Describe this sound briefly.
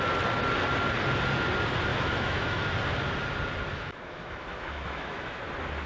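Scania trucks driving past with their diesel engines running, with a steady high tone over the engine noise; the sound fades as they pull away.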